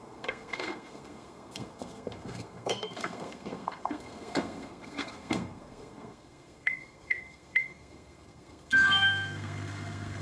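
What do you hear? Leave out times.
Kitchen handling sounds: a clear plastic sous-vide water container is set down into a neoprene insulating sleeve with a run of light knocks and clicks.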